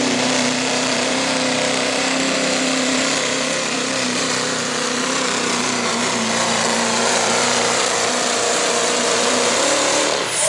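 Chevrolet Silverado diesel pickup's engine running hard at steady high revs while pulling a weight-transfer sled, with a faint high whistle above it. Near the end the whistle falls in pitch and the engine sound fades.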